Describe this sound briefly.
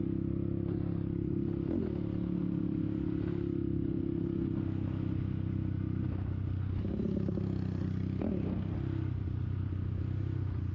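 Single-cylinder sport quad's engine running under the rider at low, steady throttle.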